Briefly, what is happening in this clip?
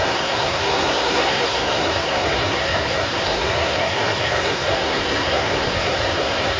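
Handheld hair dryer running steadily, blowing air onto hair, an even rush of air with a few faint steady tones in it.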